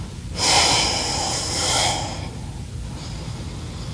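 A woman's long, soft audible breath, lasting about two seconds from about half a second in.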